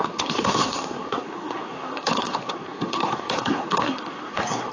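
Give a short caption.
Typing on a computer keyboard: soft, scattered key clicks at an irregular pace.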